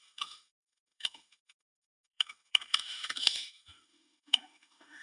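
Scattered clicks of a computer keyboard and mouse: a few single clicks, a short run of key taps about two and a half seconds in, then one more click.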